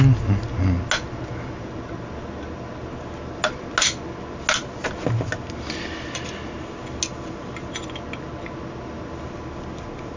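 A strained grunt, then a few sharp metallic clinks, the loudest about three and a half and four and a half seconds in, as a muzzle brake is wrenched off a Springfield M1A SOCOM-II rifle barrel with an aluminum muzzle-brake tool.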